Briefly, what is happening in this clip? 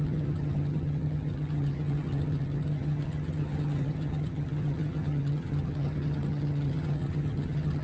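Boeing 787-9 cabin noise on the ground: its Rolls-Royce Trent 1000 engines running at idle thrust, an even, steady low hum heard through the fuselage.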